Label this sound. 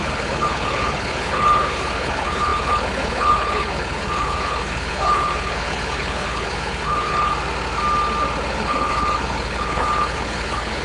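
backup alarm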